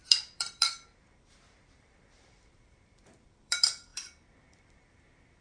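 A metal teaspoon clinking against a small drinking glass as cherry juice is scooped out of it: a quick run of four clinks at the start, then two or three more about three and a half seconds in.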